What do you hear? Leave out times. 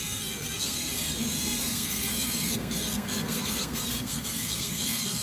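Honey bee caught in a spider's web buzzing faintly in short, irregular bursts as it struggles against the spider.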